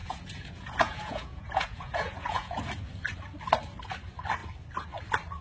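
Young raccoons giving short, squeaky chirping calls, about two a second, while they paw at the water in a basin.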